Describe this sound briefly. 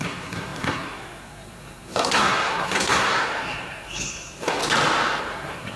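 Squash rally on a glass-walled court: the ball is struck by rackets and smacks off the walls in a series of about seven sharp hits, each ringing on in the hall.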